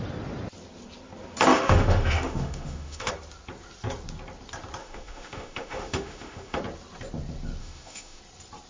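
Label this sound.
shower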